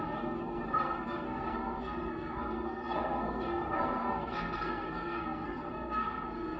Mindunai, Lithuania, watchtower
highest (36 m) lithuanian public watctower heard through contact mics